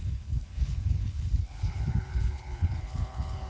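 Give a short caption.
A cow mooing.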